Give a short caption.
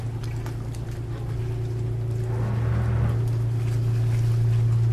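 A sailing yacht's inboard engine running steadily at low revs while the boat motors slowly through the marina.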